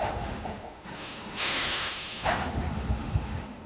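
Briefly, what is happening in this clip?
Front-loading garbage truck's diesel engine running as it lifts and empties a dumpster.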